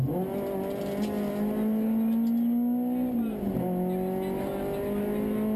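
Citroën Saxo rally car's four-cylinder engine heard from inside the cabin, pulling hard with its pitch climbing steadily. About three and a half seconds in, the pitch drops sharply at an upshift, then climbs again under full acceleration.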